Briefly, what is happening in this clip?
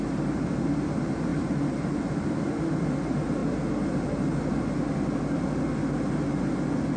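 Steady cabin noise inside a Boeing 777-200ER while taxiing after landing: an even low hum from the engines at idle and the cabin air, with no change in pitch or level.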